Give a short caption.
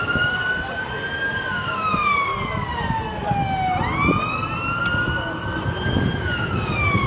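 An emergency-vehicle siren wailing.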